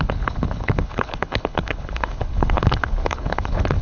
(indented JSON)
{
  "title": "Popcorn hail on Trawden Rec - Popcorn hail",
  "date": "2021-05-16 15:29:00",
  "latitude": "53.85",
  "longitude": "-2.13",
  "altitude": "216",
  "timezone": "Europe/London"
}